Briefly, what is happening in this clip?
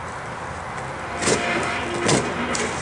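Cardboard shipping box being handled and opened on a desk.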